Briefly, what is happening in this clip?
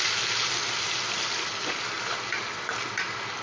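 Sliced onions sizzling in hot oil in a stainless steel frying pan, being stirred with a spatula that clicks and scrapes against the pan a few times.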